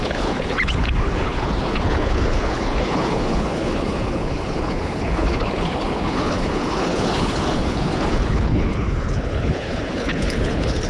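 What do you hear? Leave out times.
Sea surf washing and breaking against a rock shelf, with wind buffeting the microphone.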